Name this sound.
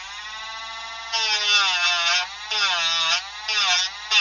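rotary tool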